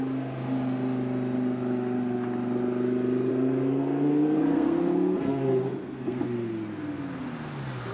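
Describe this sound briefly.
Audi R8's V10 engine running as the car rolls past.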